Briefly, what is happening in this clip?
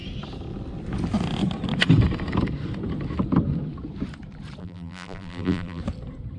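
Fishing kayak under way, water washing against its hull, with scattered knocks and clicks from gear being handled on board.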